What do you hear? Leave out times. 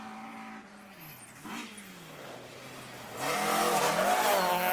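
Rally cars passing at speed, engines revving and rising and falling in pitch; three separate passes, each cut off suddenly.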